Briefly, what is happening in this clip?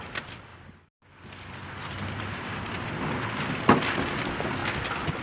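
Hands rubbing and smearing wet mud and white paint across large boards.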